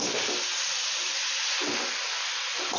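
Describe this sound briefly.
Metal ladle stirring and turning moringa (drumstick) leaves in a metal kadai, with a few short knocks and scrapes of the ladle against the pan over a steady faint sizzle of the leaves frying.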